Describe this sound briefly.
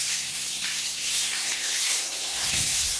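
Thin jet of water from a garden hose, hissing and spattering steadily onto a wet tiled floor.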